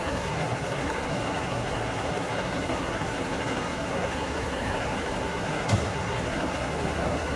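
Truck engine idling steadily, with one sharp knock about two-thirds of the way through.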